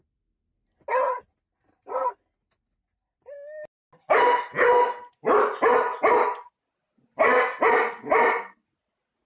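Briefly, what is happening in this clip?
Beagles barking in quick runs of three or four loud barks with short pauses between the runs.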